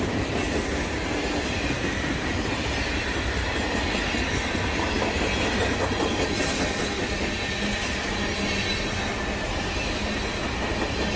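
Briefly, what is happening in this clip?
Canadian Pacific freight train's cars (tank car and covered hoppers) rolling past: the steady, loud noise of steel wheels running on the rails.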